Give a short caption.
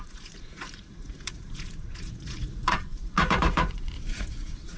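A cooking utensil stirring and breaking up noodles in a pan, clinking and knocking against the pan.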